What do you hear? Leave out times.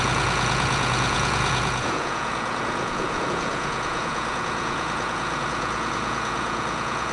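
John Deere 8640 tractor's six-cylinder diesel engine idling steadily, running again for the first time this year after its flat batteries were charged.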